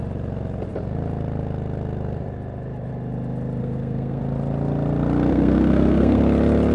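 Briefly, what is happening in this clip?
Indian Super Chief V-twin exhaust under way. The motorcycle cruises.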